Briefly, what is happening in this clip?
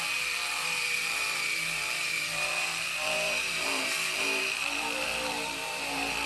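Handheld air-powered sander running against the bare sheet-steel quarter panel, a steady high whine with the grind of the pad on the metal, smoothing the welded seam before body work.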